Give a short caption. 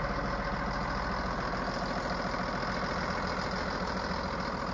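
Caterpillar Challenger 65 tractor's six-cylinder CAT 3306 turbo diesel idling steadily, heard close to the open engine compartment.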